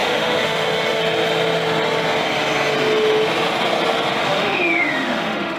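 Eureka AirSpeed All Floors upright vacuum cleaner running on carpet, sucking up crushed Cheerios; its whine falls in pitch near the end.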